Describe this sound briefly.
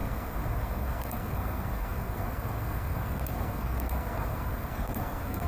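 Computer keyboard keys being pressed: about eight short, sharp clicks, scattered and sometimes in quick pairs, over a faint steady low room hum.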